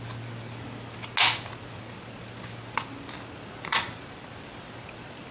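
Plastic case halves of a Sony remote control snapping together as their latches catch: four short sharp clicks, the first the loudest.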